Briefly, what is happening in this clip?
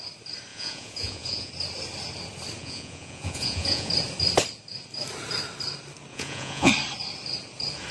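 Crickets chirping in a fast, steady pulsing trill. Three sharp knocks cut across it.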